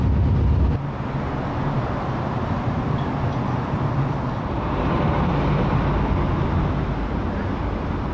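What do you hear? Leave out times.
Outdoor city traffic noise.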